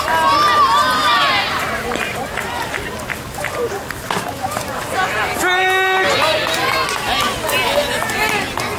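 Spectators and players calling out at a youth baseball game. About four seconds in there is one sharp pop, and soon after a loud held high call lasting about half a second.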